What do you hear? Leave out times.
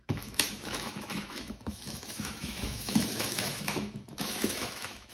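Clear plastic shrink-wrap crinkling and crackling as it is peeled and pulled off a cardboard box.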